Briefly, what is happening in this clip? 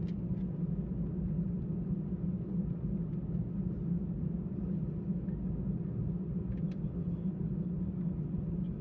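Airbus A320 jet engines at ground idle heard from inside the cabin over the wing: a steady low drone with a faint steady whine above it, as the airliner sits or taxis slowly before takeoff.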